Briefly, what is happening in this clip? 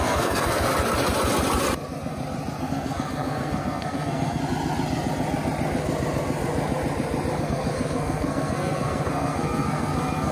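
The engine fitted to a converted Iseki tractor runs steadily as the vehicle drives along, an even rapid chug.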